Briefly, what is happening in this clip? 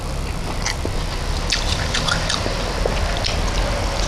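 Close-miked mouth sounds of a man eating rice by hand: wet chewing broken by sharp lip smacks and clicks.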